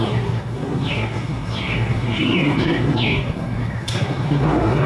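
A small bird chirping over and over: short high calls that fall in pitch, about one a second, with a single sharp tap about four seconds in.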